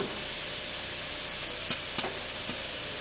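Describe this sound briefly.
Needle bearing insert machine at work.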